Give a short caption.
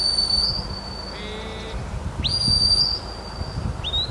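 Shepherd's whistle commands to a working sheepdog.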